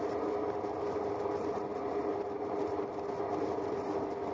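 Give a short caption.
Motorcycle engine running steadily at cruising speed, heard from the bike itself, its pitch holding nearly constant.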